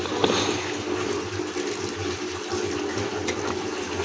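A thin stream of liquid poured from a steel pot onto a crumbled mixture in a metal bowl while hands knead it through. It makes a soft, steady pouring sound with a few faint ticks.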